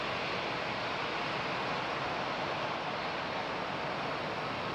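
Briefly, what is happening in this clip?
Aircraft taxiing with engines at low power, a steady loud roar.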